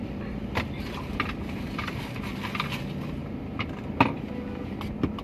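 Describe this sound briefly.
Steady in-cabin hum of a car, with a few small clicks and knocks of handling inside the car.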